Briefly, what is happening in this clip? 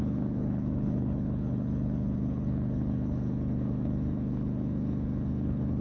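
Triumph Scrambler 1200 XC's parallel-twin engine running at steady revs while the motorcycle cruises, its note holding constant with no revving up or down.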